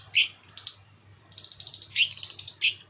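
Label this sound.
lovebird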